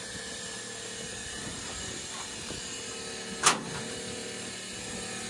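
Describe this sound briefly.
A machine's engine or motor running steadily in the background.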